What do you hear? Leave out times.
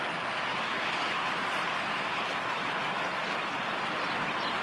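Steady outdoor background noise at a lakeshore: an even hiss with no distinct events.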